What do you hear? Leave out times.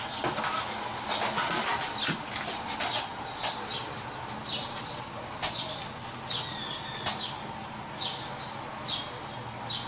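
Small clicks and taps of a screwdriver and laptop parts being handled on a workbench.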